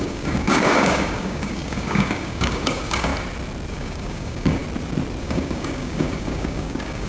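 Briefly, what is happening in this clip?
Handling noise of coax and HDMI cables being fed through a plastic brush wall plate.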